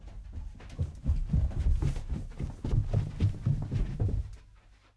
Running down carpeted stairs
Recorded on a Rhode NT2-A, placed at middle of stairs. Running down
carpet, house, run, stairs